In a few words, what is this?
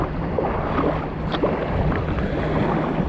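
surf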